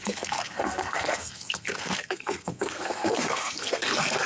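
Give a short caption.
Water splashing and trickling as a wooden paddle dips and pulls through the river and a wet nylon trammel net is paid out over the side of a small wooden boat, with scattered short knocks throughout.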